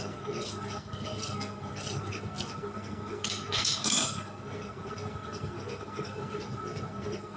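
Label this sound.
scissors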